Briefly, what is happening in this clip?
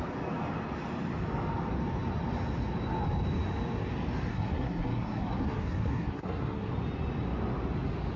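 Steady low rumble of city ambience: distant traffic and machinery hum, with no distinct events standing out.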